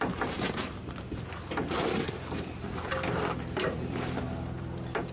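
Ratchet tie-down strap being worked tight: scattered sharp clicks of the ratchet and a longer rasp of the webbing about one and a half seconds in.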